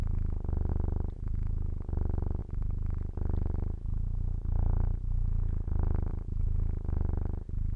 Sound effects > Animals
cat purring, close
cat, purr, purring